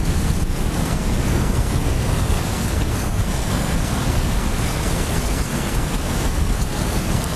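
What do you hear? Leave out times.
Heavy rain pouring steadily, with a deep, continuous low rumble of a thunderstorm underneath.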